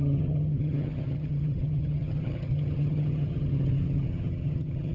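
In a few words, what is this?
car engine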